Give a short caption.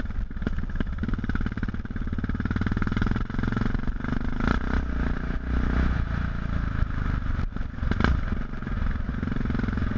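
Yamaha XT660X single-cylinder engine running steadily through Leo Vince aftermarket exhausts while riding a rough dirt trail, with frequent short knocks and rattles throughout.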